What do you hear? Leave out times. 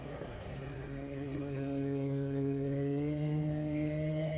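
Paramotor engine and propeller droning steadily overhead.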